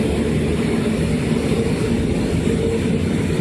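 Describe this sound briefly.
EN57 electric multiple unit pulling out and accelerating, with its traction motors humming and its wheels running on the rails, growing steadily louder. The hum rises slowly in pitch as the train gathers speed.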